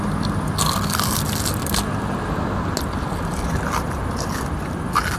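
Biting into the crisp fried crust of a McDonald's fried apple pie: the pastry crunches and crackles in several sharp bursts while it is bitten and chewed.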